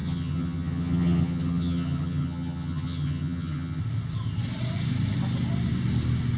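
A steady low engine-like rumble runs throughout, with short falling high chirps repeating about once a second and a high hiss coming in about four and a half seconds in.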